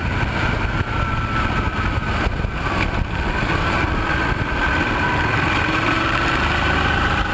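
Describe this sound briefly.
Yamaha Ténéré 250 motorcycle riding along asphalt, its single-cylinder four-stroke engine running over steady wind and road noise.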